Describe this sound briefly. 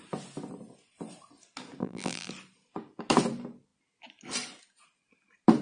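Hands twisting and handling a dark screw lid on a jar, making a series of irregular scraping and rubbing sounds.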